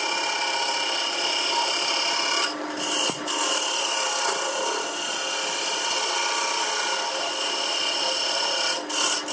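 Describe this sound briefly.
Wood lathe spinning a layered blank while a turning tool cuts it.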